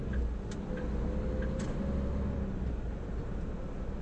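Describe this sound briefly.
Hino heavy truck's diesel engine running, heard inside the cab.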